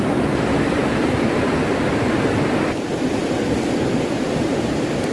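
Steady rushing noise of running water, a stream or cascade close by. Its tone drops slightly about two and a half seconds in.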